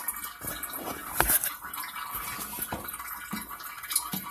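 Light dripping and small splashes of water inside a toilet tank: a few separate drops, the loudest about one and a half seconds in, with no water running because the supply is shut off.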